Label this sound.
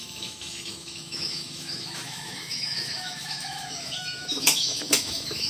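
birds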